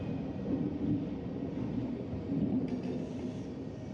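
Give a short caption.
SBB passenger coaches rolling past on the track, a steady rumble of wheels on rail with a few brief high squeals from the wheels.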